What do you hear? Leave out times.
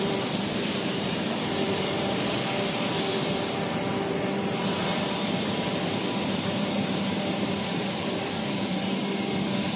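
Hydraulic mast goods lift's power pack, its electric motor and pump, running steadily while the lift platform rises: a steady hum over an even rushing noise.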